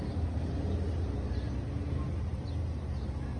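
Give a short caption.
Gas welding torch flame burning steadily on steel razor blades, a low rumble with hiss as it melts them into a weld bead.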